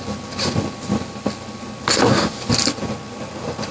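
A faint draw on a mechanical vape mod, then two short breathy puffs about two seconds in as the vapor is breathed out.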